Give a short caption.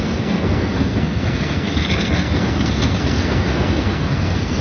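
Freight cars of a manifest train rolling steadily past, their steel wheels rumbling and clacking along the rails.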